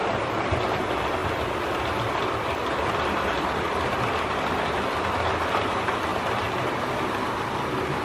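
OO gauge model train with Pullman coaches running on the layout's track: a steady rolling noise of the wheels on the rails.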